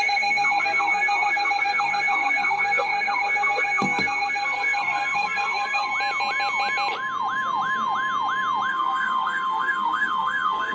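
Several weather alert radios sounding their alarms at once for a severe thunderstorm warning: a warbling siren-like alert sweeping up about two and a half times a second, and pulsing beeps that stop about six and a half seconds in. From about four and a half seconds in comes the steady 1050 Hz NOAA Weather Radio warning tone, which keeps going after the warble stops near the end.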